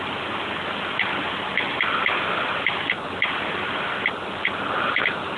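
iPod touch 3rd generation keyboard clicks from its built-in speaker, one faint tick per key tapped as a passcode is typed: about a dozen irregular ticks.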